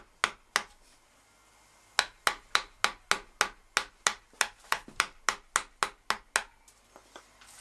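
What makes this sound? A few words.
mallet and gouge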